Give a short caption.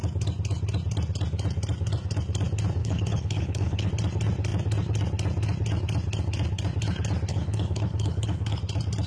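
Exhaust of a 200cc Road Master motorcycle engine idling, heard up close at its chrome muffler: a steady, low humming with no change in revs.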